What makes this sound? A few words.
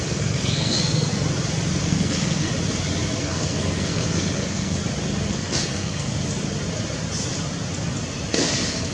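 ambience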